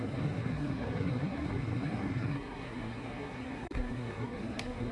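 Cooling fans running with a steady whir and a constant low hum, easing slightly about halfway through, with two short clicks near the end.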